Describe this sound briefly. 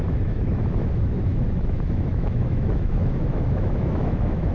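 Wind rushing over the microphone of a Kawasaki Ninja 650 riding along a road, with the bike's parallel-twin engine running underneath.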